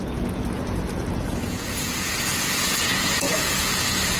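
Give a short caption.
Shanghai bok choy and oyster mushrooms sizzling in a frying pan as they are stir-fried with a spatula.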